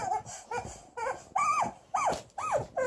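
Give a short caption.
Alaskan Malamute vocalizing in a long run of short, wavering whines and grumbles, with crinkling of a plastic bag as she worries a rubber chicken toy.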